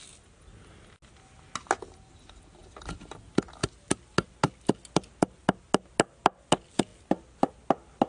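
Wooden pestle pounding peppercorns in a deep wooden mortar: a short rattling hiss as the peppercorns are poured in at the start, a few single knocks, then from about a third of the way in a steady run of sharp wooden knocks, about four a second.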